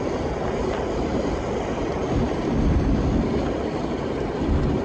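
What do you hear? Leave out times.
Road noise inside a moving car.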